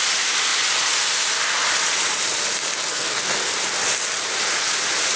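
Hot chicken broth sizzling and boiling up in a hot skillet as it hits toasted kasha (buckwheat groats): a loud, steady hiss.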